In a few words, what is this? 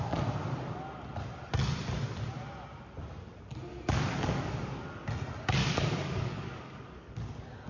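volleyball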